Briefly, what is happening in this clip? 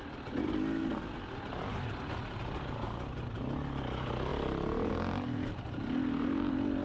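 Enduro motorcycle engine ridden off-road, the revs constantly rising and falling as the throttle is opened and shut, with many brief dips as it is backed off.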